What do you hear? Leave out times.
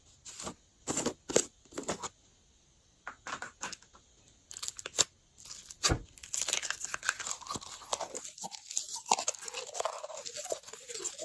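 Glossy slime being squeezed, stretched and mixed by hand, giving short wet clicks and pops.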